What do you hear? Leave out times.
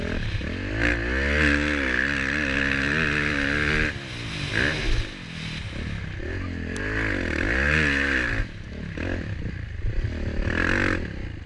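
Dirt bike engine at race pace from a helmet-mounted camera, its revs rising and falling over and over through gear changes, with short throttle cuts for corners and jumps.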